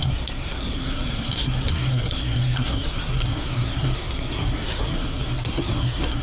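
Light clicks and taps of plastic pens being set into a plastic tray insert and a cardboard box lid being closed, with one sharper knock near the end, over a steady low hum.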